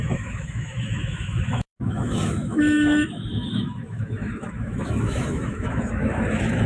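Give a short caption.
Engine and road noise inside the cab of a moving Mahindra pickup truck.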